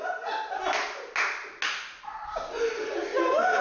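Three sharp hand smacks, the first about a second in, each under half a second apart, amid men laughing and talking.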